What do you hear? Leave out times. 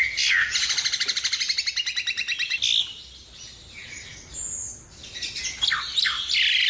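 Javan myna singing.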